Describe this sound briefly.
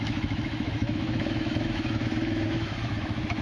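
Quad (ATV) engine running steadily at low speed as the machine is crept down a steep, rutted bank, its pitch rising and falling slightly.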